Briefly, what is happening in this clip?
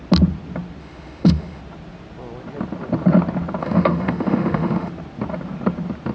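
Handling noise from a crashed hang glider and its pilot's gear.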